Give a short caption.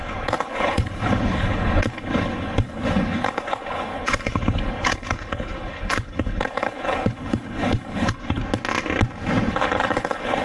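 Fireworks display: aerial shells bursting one after another, a dense, uneven run of sharp bangs and crackling.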